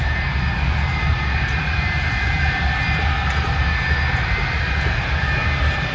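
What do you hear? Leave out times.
Boeing 727's three Pratt & Whitney JT8D jet engines at idle thrust as the airliner taxis: a steady low rumble with a thin, high whine.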